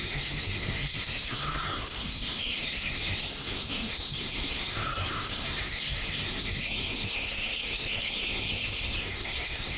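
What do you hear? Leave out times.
Many small birds chirping and singing in a busy dawn chorus over a steady high-pitched insect drone.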